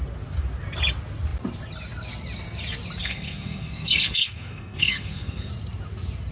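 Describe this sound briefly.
Budgerigars chirping.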